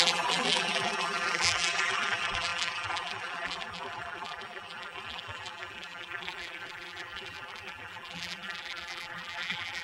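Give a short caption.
Cars passing on a wet, slushy street.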